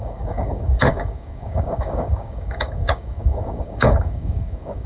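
Metal toolbox doors and latches on a wrecker's truck body being handled: two sharp metallic clacks about three seconds apart, each ringing briefly, with a couple of lighter clicks between.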